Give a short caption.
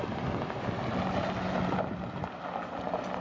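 An engine running steadily, heard as a continuous rumbling noise, with wind buffeting the microphone.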